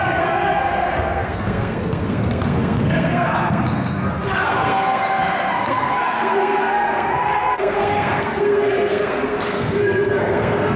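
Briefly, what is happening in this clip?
Live sound of a basketball game in a gym: the ball bouncing on the hardwood court, with squeaks and the voices of players and crowd in a large hall.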